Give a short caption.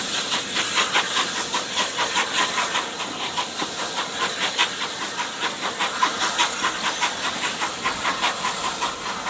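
Steam locomotive running at the head of the train: a fast, even chuff of exhaust beats with steam hiss, heard from the coaches behind.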